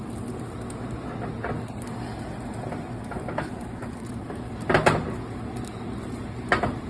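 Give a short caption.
Black slotted spatula scraping and tapping against a nonstick frying pan as it works the edges of a setting omelette, in a few short clusters of sharp scrapes and knocks. A steady low hum runs underneath.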